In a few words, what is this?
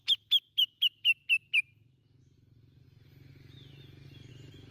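bulbul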